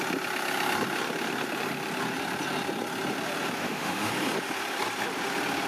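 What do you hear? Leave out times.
Modified Suzuki Samurai off-roader's engine running at low, steady revs.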